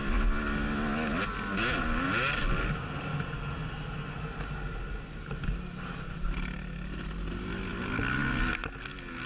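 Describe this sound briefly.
Dirt bike engine revving up and down over and over as it is ridden, its pitch rising and falling with the throttle and gear changes.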